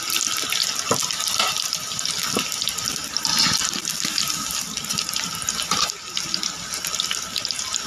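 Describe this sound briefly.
Cauliflower pakoras deep-frying in hot oil in an iron kadai.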